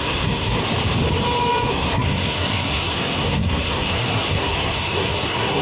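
Steady loud rush of wind and wheel-on-rail noise from an express train running at about 109 km/h close alongside a long freight train of open wagons, heard from aboard the express, with a few dull knocks.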